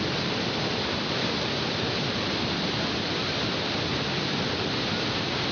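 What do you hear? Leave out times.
Niagara Falls pouring: a loud, steady rush of falling water that never changes.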